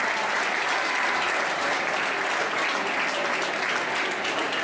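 A large crowd applauding steadily: many hands clapping at once, unbroken.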